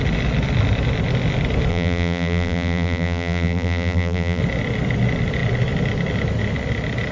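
Model Stanier 8F steam locomotive and its freight train running slowly along the layout track: a steady high motor whine over the low rumble of wheels on rail, with a brief sharp click near the end.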